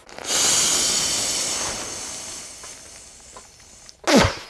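Air rushing through the valve of an inflatable camping pillow: a long hiss that starts about half a second in and fades over a couple of seconds. Near the end comes a short, louder mouth sound at the valve that falls in pitch.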